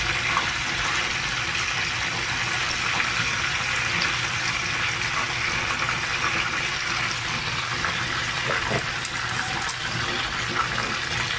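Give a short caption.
Whole chicken frying in a pan of hot oil, the oil sizzling steadily.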